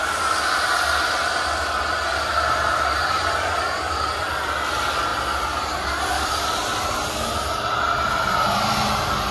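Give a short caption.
Chemical Guys electric pressure washer running steadily while its foam cannon sprays, the pump droning under the hiss of the spray.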